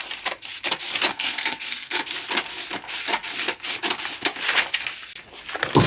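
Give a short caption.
Scissors cutting through a large sheet of pattern paper, a steady run of snips with paper rustling.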